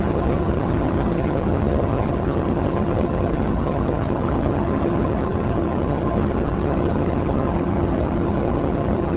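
Steady running noise aboard a fishing boat at sea: the boat's engine holding a low, even hum under water washing against the hull.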